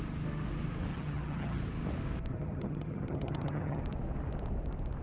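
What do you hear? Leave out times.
Royal Enfield Thunderbird 350 motorcycle cruising at highway speed: the single-cylinder engine's steady exhaust beat under wind rushing over the microphone.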